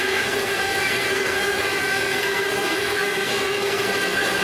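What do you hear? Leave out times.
A loaded coal train's hopper cars rolling past at a grade crossing: a continuous rumble and rattle of steel wheels on rail, with steady ringing tones held over it.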